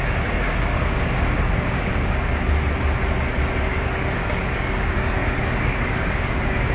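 Ship engine machinery running steadily: a low rumble with a constant hum above it and a broad hiss.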